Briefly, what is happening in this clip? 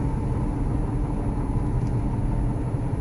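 Steady road and engine rumble heard inside a moving car's cabin.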